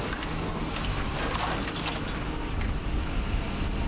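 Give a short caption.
Hyundai HX180 excavator running steadily under load. Irregular metal crunching and scraping sound as its grab tears parts out of a car body held in the VRS clamp.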